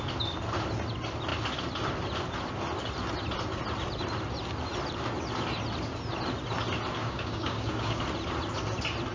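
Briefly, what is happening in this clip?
Ducklings pecking grain from a plastic basin: a dense, steady patter of bills tapping and scraping on the plastic.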